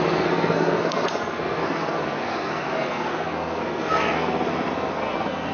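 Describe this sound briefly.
Steady urban traffic hum with a low engine drone, and a couple of brief faint clicks.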